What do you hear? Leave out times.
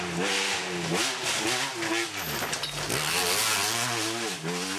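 Off-road cross-country rally cars racing past on a loose gravel stage, their engines revving up and dropping back again and again as they work through the gears, with tyres throwing gravel.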